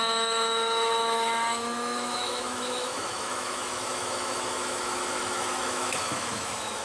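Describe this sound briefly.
Router motor whining steadily as it spins a chamfer bit, with the bit cutting a chamfer into the inside edge of an aluminum ring. It is loudest over the first two-thirds.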